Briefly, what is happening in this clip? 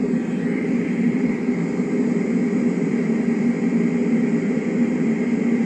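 A loud, steady mechanical drone with a rushing noise over it and no break, like a running machine or engine heard from inside.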